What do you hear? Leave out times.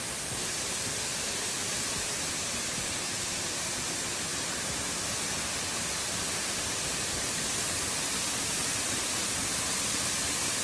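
Steady rushing roar of a tall waterfall, growing gradually louder as it is approached.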